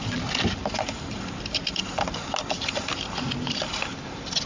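Utility knife cutting through the tape on a folded cardboard template, with the cardboard being handled and unfolded: faint, irregular clicks and scrapes.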